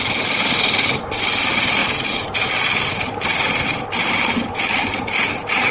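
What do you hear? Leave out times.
A lathe turning tool cutting into a large spinning wood blank: a loud, continuous rasping of shavings being peeled off, broken by brief gaps as the tool lifts.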